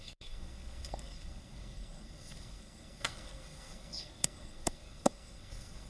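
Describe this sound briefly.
A cleaver chopping a root on a round wooden chopping board.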